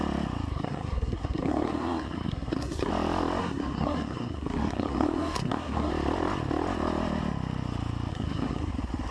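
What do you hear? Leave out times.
2010 Yamaha YZ450F dirt bike's single-cylinder four-stroke engine running close up as it is ridden over rough desert singletrack, revving up and down with the throttle. Clatter and scrapes from rocks and brush hitting the bike run through it.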